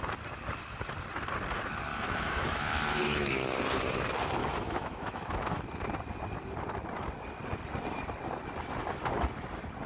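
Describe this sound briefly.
Wind buffeting the microphone of a moving motorcycle, with road and engine noise underneath.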